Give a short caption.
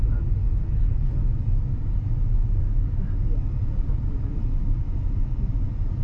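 Steady low rumble of a car driving on an unpaved gravel road, heard from inside the cabin.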